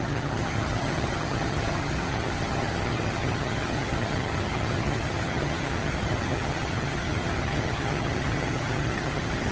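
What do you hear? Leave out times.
Large waterfall and rapids, white water pouring over rock ledges: a loud, steady rushing noise, heaviest in the low end.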